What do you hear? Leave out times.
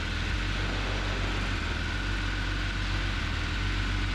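Robin DR400 light aircraft's piston engine and propeller running steadily in flight, heard from inside the cockpit, with a faint steady whine above the drone.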